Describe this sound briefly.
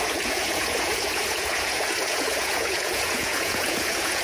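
Water running steadily through the freshly cleared breach in a peat beaver dam, the pond draining out through the gap.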